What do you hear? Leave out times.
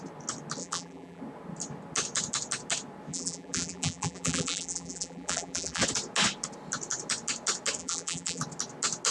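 Typing on a computer keyboard: irregular runs of quick keystrokes broken by short pauses.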